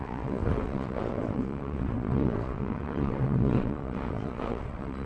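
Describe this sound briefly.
Commuter train running along the track, heard from inside the carriage: a steady rumble of wheels on rail.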